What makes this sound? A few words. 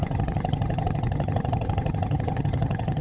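motorcycle engine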